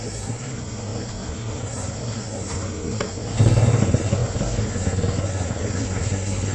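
Steady high chirring of insects, with faint voices. About halfway through, a low, even engine hum starts suddenly and keeps going.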